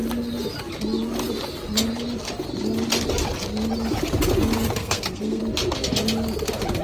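Domestic pigeons cooing, a short low coo repeating evenly about once a second, with scattered light clicks and rattles from the wire cage as the birds are handled.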